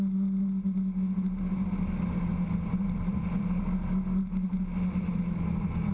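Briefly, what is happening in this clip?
Motorcycle engine running at steady cruising speed.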